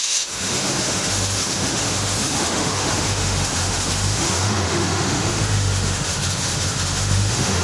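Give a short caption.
Freshly rebuilt Chevrolet 350 small-block V8 in a 1951 GMC pickup, breathing through Cherry Bomb glasspack mufflers.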